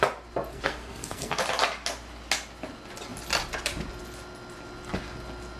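Plastic water bottle crinkling and clacking as a puppy grabs it in its mouth and carries it: a string of sharp, irregular crackles and knocks, thickest about one and a half seconds in.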